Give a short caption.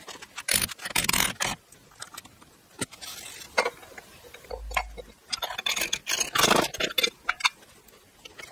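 Steel gears and shafts being handled and worked on a bench: scattered metal clinks and scrapes.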